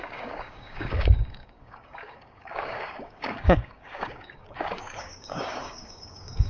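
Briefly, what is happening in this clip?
Water splashing and swirling as a hooked pike thrashes near the surface while it is played on the rod, with several heavy knocks and rumbles on the microphone.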